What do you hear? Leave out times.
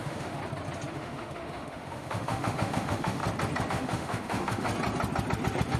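Exposed single-cylinder diesel engine of a cargo trolley running with a fast, even beat.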